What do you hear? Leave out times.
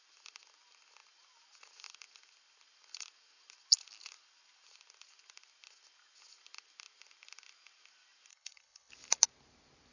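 Apple Pencil tip tapping and sliding on an iPad's glass screen while drawing.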